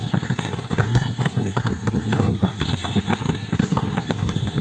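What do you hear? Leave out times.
Many basketballs being dribbled at once, a dense, uneven run of overlapping bounces on a hard court.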